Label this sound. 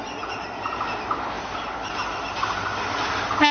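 train horn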